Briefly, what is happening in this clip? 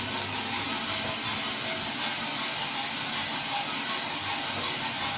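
Gas-fired drum coffee roaster running steadily mid-roast. A constant hiss from the burner and airflow sits over a low hum from the drum's geared electric motor.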